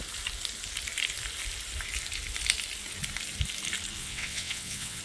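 Pork sizzling on a tabletop grill, a steady hiss dotted with small crackles, with one light knock a little past the middle.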